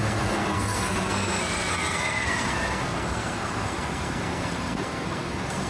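Articulated hybrid-electric city bus pulling past close by, its drivetrain running with a steady low hum over road noise, growing fainter as it moves off. A high whine slides down in pitch about one and a half seconds in.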